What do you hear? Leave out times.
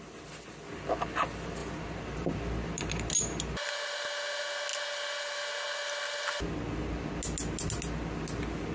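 Small steel parts of a Tekton 3/8-inch split beam torque wrench's ratchet head clicking as they are fitted and the head is closed up.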